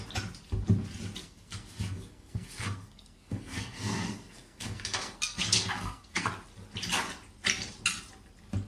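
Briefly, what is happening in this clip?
Rubber boots stomping on mashed food in a shallow pool of liquid.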